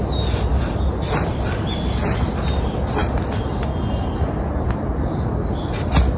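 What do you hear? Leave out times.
Ferro rod scraped with a striker to throw sparks onto tinder.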